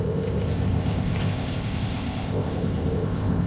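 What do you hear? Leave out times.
Hitachi amphibious excavator's diesel engine running steadily under load, with a hydraulic whine that comes and goes as the boom and bucket move.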